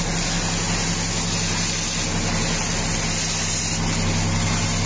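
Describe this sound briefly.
A high-pressure water jet hissing as it sprays the tyre and wheel of a large mining dump truck, over the steady low hum of an engine running.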